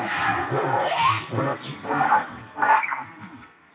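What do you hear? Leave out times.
Baby macaque screaming as an adult pig-tailed macaque grabs and holds it down in shallow water.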